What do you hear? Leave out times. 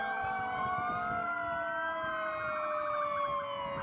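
Several fire engine sirens wailing and yelping over one another as the trucks pass, with one siren falling slowly in pitch in long glides.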